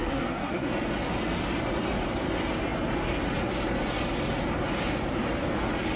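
Steady noise of a large aircraft's engines running, an even rush with a low hum, unchanging throughout.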